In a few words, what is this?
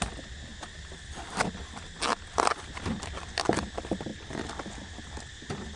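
insects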